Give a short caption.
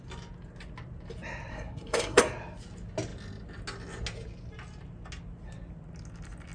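Metal clanks, knocks and scraping as a motorcycle oil tank is wrestled out of the frame.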